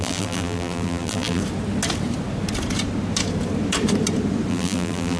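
About ten short, sharp clicks and taps at irregular intervals, over a faint steady hum.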